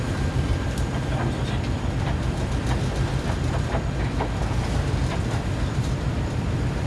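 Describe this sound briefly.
Steady deep rumble of a ship's engines running under way, with a few faint clicks scattered through it.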